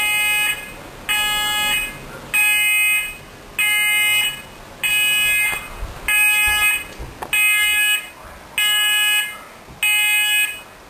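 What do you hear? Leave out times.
Fire alarm warning system sounding its alert tone on battery backup power.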